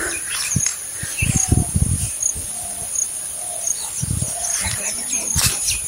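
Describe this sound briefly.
Outdoor bird chirps and calls over a steady high insect drone with evenly spaced high pips.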